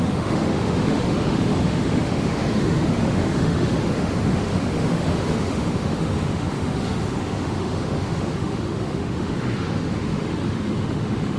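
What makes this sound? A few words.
ocean waves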